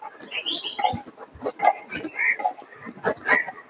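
Birds chirping in short, scattered calls.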